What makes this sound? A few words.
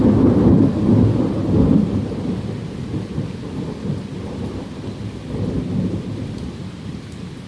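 thunder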